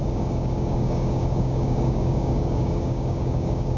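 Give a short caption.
Piper Arrow II (PA-28R-200) in flight, its four-cylinder Lycoming engine and propeller droning steadily.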